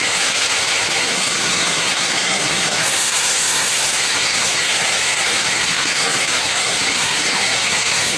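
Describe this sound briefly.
Band sawmill running steadily, its blade sawing lengthwise through a trembesi (rain tree) log: a constant machine drone with a hiss over it.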